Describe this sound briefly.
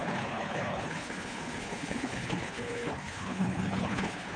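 Hitachi ZX30 mini excavator's diesel engine running steadily while the boom, arm and bucket are worked hydraulically.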